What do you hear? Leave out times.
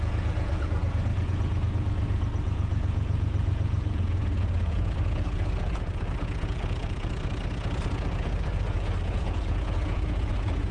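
UTB Universal 445 DT 4x4 tractor's diesel engine running steadily as the tractor drives along, heard from inside its cab.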